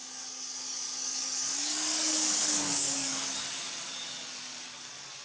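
Hanger 9 RV-8 radio-controlled model plane flying past: its motor and propeller whine swells to a peak about two seconds in, then fades away, the pitch dropping as it passes.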